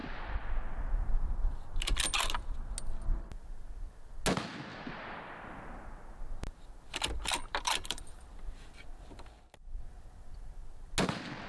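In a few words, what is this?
rifle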